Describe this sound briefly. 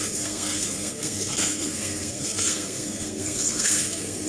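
Fingers rubbing and squeezing wet, curly hair coated in a mashed avocado mask: soft, irregular squishing and rustling strokes.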